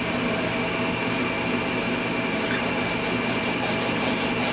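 Terry-cloth rag rubbing polish on a plastic nut driver handle in quick back-and-forth strokes, several a second, starting about a second in. The rag is working off the crumbling residue of the degrading plastic.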